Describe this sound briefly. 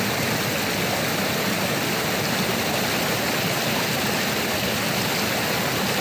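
Small rocky stream rushing and splashing over rocks close by, a steady, even flow of water.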